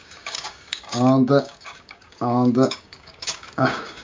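Light metallic clicks and clinks from a small circuit board and its sheet-metal shield being handled and worked loose by hand. In the middle there are two short, low hums from a man's voice.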